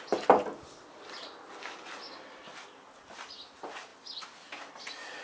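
Scattered short, high chirps of small birds, with a few brief soft knocks and rustles between them.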